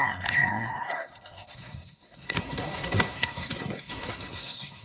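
A young pigeon squeaker gives a drawn-out squeaking peep for about a second, falling in pitch at the end. A few seconds later come soft rustles and knocks from the birds and their straw nest bowl being handled.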